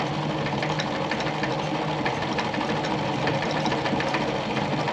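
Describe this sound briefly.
Treadle-driven Singer 319K sewing machine running steadily, stitching a disc-cam decorative zigzag pattern through fabric with a fast, even rhythm of needle strokes.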